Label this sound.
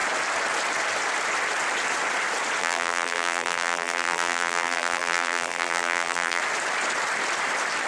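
applause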